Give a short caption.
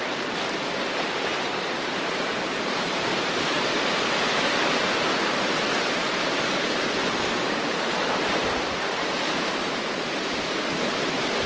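Lake waves washing onto the shore in a steady wash of noise that swells and eases, with wind blowing across the microphone.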